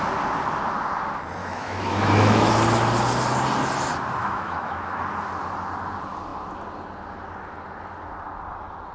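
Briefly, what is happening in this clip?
Škoda Superb Combi estate car driving past on a paved road.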